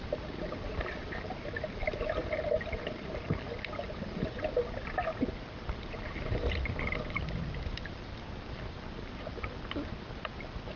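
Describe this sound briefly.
Underwater sound picked up by a submerged camera: a faint, muffled low rush of water with scattered sharp clicks.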